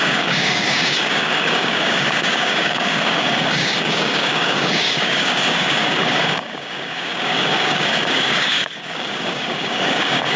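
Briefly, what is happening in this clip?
Skis sliding and carving on snow, a continuous scraping hiss.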